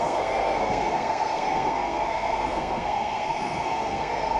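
SMRT C151B metro train running steadily through a tunnel, heard from inside the carriage: an even rumble and rush of wheels on rail and air, with a faint steady whine over it.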